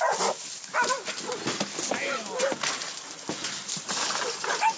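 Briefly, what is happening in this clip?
Dogs barking at a penned wild hog.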